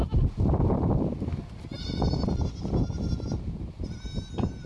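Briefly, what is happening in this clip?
Goats bleating around a feed trough.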